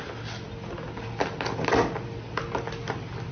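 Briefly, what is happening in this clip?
Loose metal bicycle parts and hand tools being handled: scattered sharp clicks and taps.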